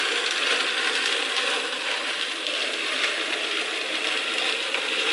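Model railway train running on the layout: a faint steady rattle of metal wheels on the track, with small irregular clicks over the rail joints, growing slightly fainter as the train moves away.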